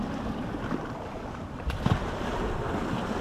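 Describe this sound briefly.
Ocean surf washing and swirling over a rocky shoreline, a steady rush of water.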